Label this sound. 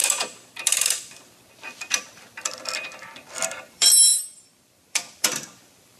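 ratchet wrench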